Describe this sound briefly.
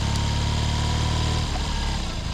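BMW R nineT's boxer twin engine pulling under way, its revs climbing in each gear and dropping sharply at each of several gear changes.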